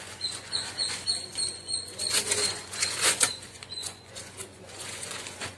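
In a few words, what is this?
plastic packaging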